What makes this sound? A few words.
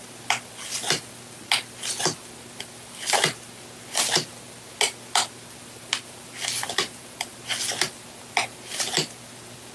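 clicks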